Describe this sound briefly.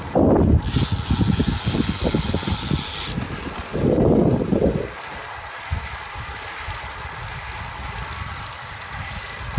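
Wind buffeting a handheld phone's microphone in irregular gusts while riding a road bicycle.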